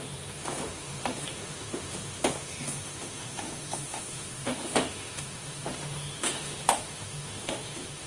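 Spatula knocking and scraping against a steel kadai while fried samosas are turned in sugar syrup: about ten separate light clicks and taps at uneven intervals, over a faint steady low hum.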